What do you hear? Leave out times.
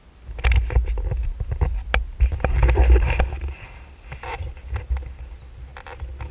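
Handling noise from a helmet-mounted camera as the helmet is picked up, turned over and put on: rubbing and rustling over uneven low rumbling, broken by several sharp knocks.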